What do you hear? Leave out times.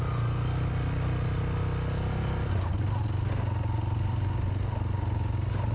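Motorcycle engine running steadily while the bike rides along a rough dirt road, a constant low drone.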